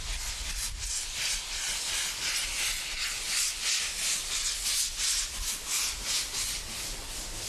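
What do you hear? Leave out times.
Narrow-gauge 2-10-2 steam tank locomotive working hard as it pulls a train of coaches, its exhaust beating in a quick, even rhythm with a steam hiss and a low rumble underneath.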